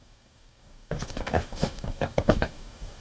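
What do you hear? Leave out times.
Kittens scampering and pouncing on a carpeted floor.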